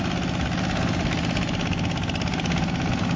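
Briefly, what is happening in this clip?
Engine of a tracked paddy tractor running in mud.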